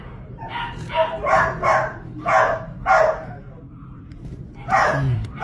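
A dog barking, about six sharp barks in quick succession, then another near the end.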